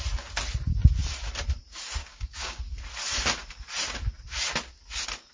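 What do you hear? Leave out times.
Split bamboo strips clattering and knocking against one another as they are handled and laid out.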